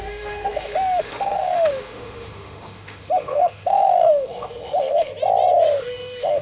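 Spotted dove (tekukur) cooing: a run of short coos falling in pitch, a pause about midway, then a steady series of repeated coos.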